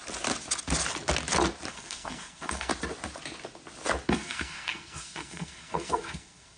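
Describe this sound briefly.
Irregular handling noise.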